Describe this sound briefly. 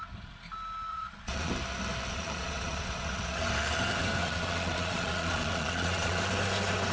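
Caterpillar D6N crawler dozer working.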